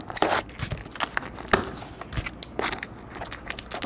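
Scissors cutting through packing tape along the seam of a cardboard box, a run of irregular crackles and snaps with the cardboard rustling under the hands.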